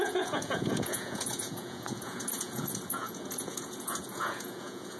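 English cocker spaniel snapping its jaws at soap bubbles: a sharp snap at the start, then a second of quicker snaps and short sounds, and after that only faint scattered ticks of its claws on concrete.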